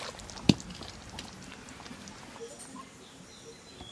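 A single sharp clank about a second in as an iron kadai of fish curry is lifted off a wood-fired clay stove, after a brief fading sizzle at the start; then only faint scattered ticks.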